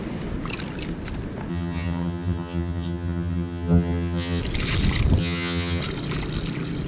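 Muddy water poured from a plastic bucket into a burrow hole in wet ground, flooding it. A dull knock comes as the bucket is tipped, and then, a little past halfway, the steady splashing gush of the pour begins.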